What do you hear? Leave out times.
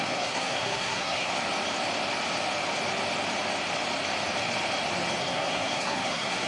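Railway switch tamping machine working a turnout: its diesel engine and hydraulics run steadily and loudly.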